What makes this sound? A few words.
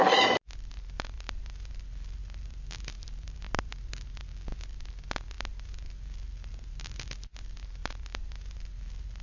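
static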